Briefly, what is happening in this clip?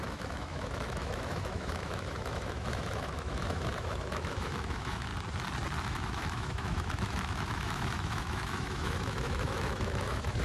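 Wind rushing over the microphone of a sport motorcycle at highway speed, with the engine running underneath, its pitch slowly rising and falling.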